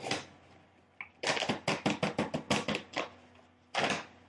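A fast run of light clicks and rustles, lasting about a second and a half, with a single louder tap just after the start and another near the end, as the rest of the flour is shaken from its bag into a glass mixing bowl of cake batter.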